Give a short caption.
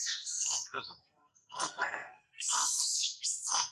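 Young long-tailed macaque giving distress screams.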